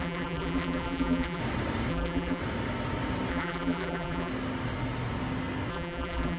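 Rotary continuous rice husk carbonization furnace and its blower fan running: a steady, loud machine drone with a constant low hum.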